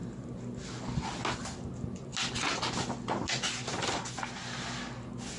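Hardcover picture book being opened and its pages flipped by hand: a few sharp paper flaps and taps, the loudest about two and a half and three and a half seconds in, then a softer rustle of pages.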